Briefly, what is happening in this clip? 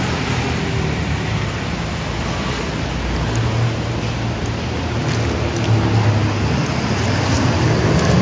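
Street traffic noise.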